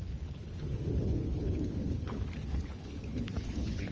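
Rain falling on a wet yard and fence, with scattered drips and a low, uneven rumble that swells about a second in.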